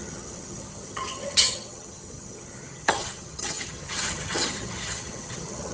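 Steel spatula scraping and clinking against a stainless steel kadai as whole spices (dried red chillies, coriander, fennel, cumin) are stirred while dry-roasting, with a few sharp metal knocks, the loudest about one and a half seconds in.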